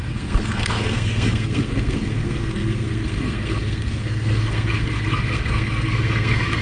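A steady low motor hum, with a sharp click just at the start.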